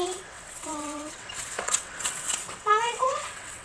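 A child's voice making a few short, high-pitched vocal sounds, with faint crinkling ticks of a thin plastic bag being handled between them.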